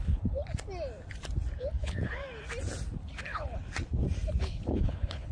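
Footsteps through dry grass, a series of soft irregular crunches and clicks, over a low rumble, with faint voices talking in the background.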